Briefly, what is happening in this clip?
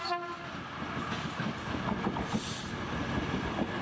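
A diesel train on the rails.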